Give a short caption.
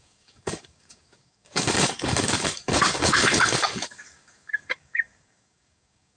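Red junglefowl roosters scuffling.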